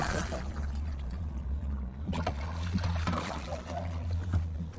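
Splashing and knocks on a small fishing boat as a hooked fish is landed, over a steady low rumble. The noisy bursts come right at the start and again about two seconds in.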